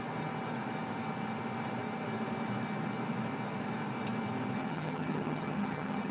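Metal lathe running steadily with its four-jaw chuck spinning, a constant hum with a faint high whine, as a parting tool cuts the muzzle end off a relined rifle barrel.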